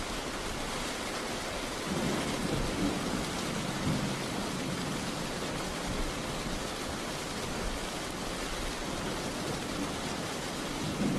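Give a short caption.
Heavy, steady rain with thunder from a nearby storm.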